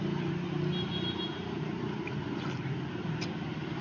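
Low, steady rumble of motor-vehicle engines from street traffic close by, with a couple of faint clicks in the second half.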